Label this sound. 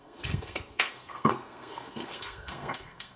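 gas igniter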